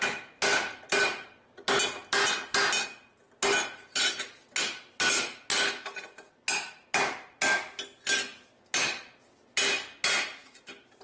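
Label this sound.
hammer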